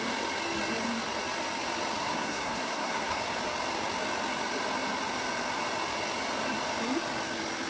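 Handheld hair dryer running steadily, blowing on a wet cat's fur.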